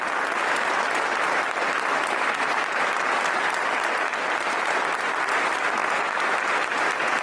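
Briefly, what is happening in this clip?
Audience applauding steadily: dense, even clapping that holds at the same level throughout.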